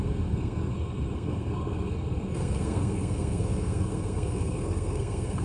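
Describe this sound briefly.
A car running with a steady low rumble as its tyre rolls slowly over items.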